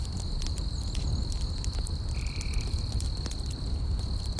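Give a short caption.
Campfire burning with scattered crackles and pops over a low rumble.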